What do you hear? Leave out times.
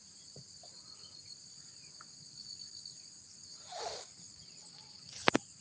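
A steady, high-pitched insect chorus chirring in grassy fields, with scattered low thumps and a few short chirps over it.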